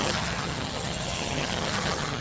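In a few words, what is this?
lake waves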